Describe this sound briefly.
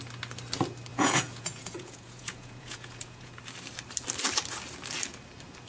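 Thin disposable plastic gloves crinkling and rustling as gloved hands work food, with a few sharper clicks along the way.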